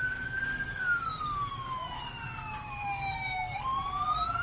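Police car sirens on a slow wail. The tone climbs to a peak about a second in, sinks slowly for about three seconds, then jumps back up and climbs again near the end, while a second siren sounds out of step with it.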